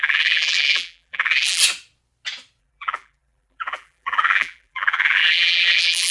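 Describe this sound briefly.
Monkeys calling.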